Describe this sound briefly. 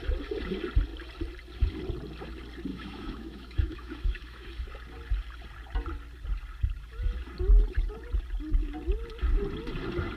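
Water heard by a submerged camera.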